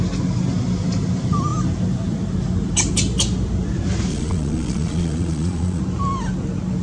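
Baby monkey giving a few short, thin squeaks, one wavering and one falling in pitch, over a steady low hum. Three sharp clicks come in quick succession about halfway through.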